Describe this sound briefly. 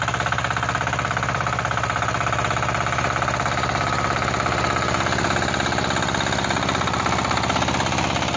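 Motor Sich walk-behind tractor's single-cylinder engine chugging steadily under load while pulling a harrow through ploughed soil.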